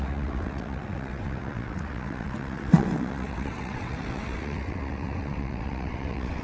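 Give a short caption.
Steady low rumble of city road traffic.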